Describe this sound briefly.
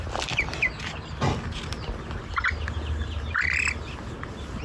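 Muscovy ducklings and a young chicken peeping: quick runs of short, high peeps.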